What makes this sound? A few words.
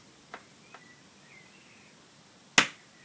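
click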